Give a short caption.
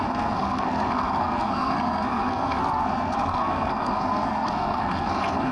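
Steady drone of a motor vehicle driving slowly, with road and wind noise.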